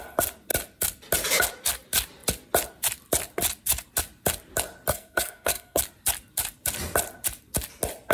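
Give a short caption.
Wooden pestle pounding ingredients in a wooden mortar.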